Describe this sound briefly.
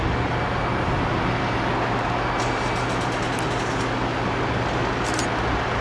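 Steady distant rumble of a taxiing Airbus A380's jet engines.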